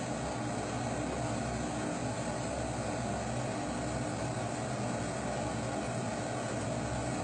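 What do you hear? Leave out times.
Pressurized kerosene Primus stove (babour/bajour) burning at full flame, a steady, unchanging rush of burning vapour from the burner.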